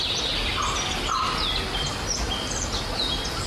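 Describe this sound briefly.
Birds chirping throughout.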